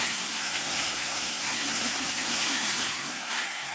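A strong jet of water from an Interdab GV180 submersible electric pump gushing out of a 1-inch hose and splashing against a wall, a steady hiss. About three and a half seconds in, the flow dies away.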